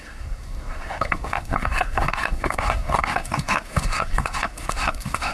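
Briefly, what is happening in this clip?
Stone muller rubbed back and forth on a flat grinding stone (shil-nora), making rapid scraping strokes as poppy seeds, melon seeds and cashews are ground to a paste.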